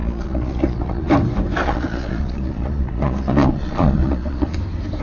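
Bonnet release lever under the dashboard of a Tata 407 Gold pickup being tugged by hand: a handful of short, scattered clicks and knocks over a low steady rumble. The pulls are not releasing the bonnet.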